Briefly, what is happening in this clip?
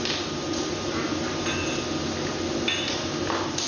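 Wooden toy kitchen pieces knocking and clattering together.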